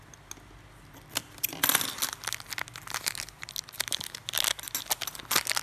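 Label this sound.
plastic packaging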